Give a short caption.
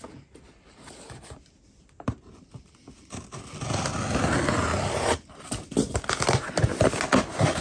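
Packing tape being peeled and torn off a cardboard shipping box, with the cardboard flaps scraping and snapping as they are pulled open.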